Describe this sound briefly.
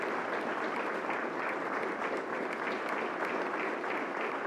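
Audience applauding.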